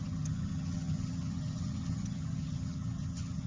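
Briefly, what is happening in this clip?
CF-Moto Gladiator X8 ATV's V-twin engine running under load as it drags a log on a homemade log-arch skidder, fading as it drives away.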